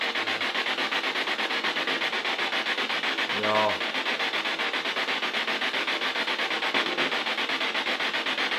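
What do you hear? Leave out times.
Loud, steady rasping noise with a fast, even pulse.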